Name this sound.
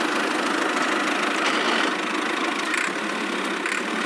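cattle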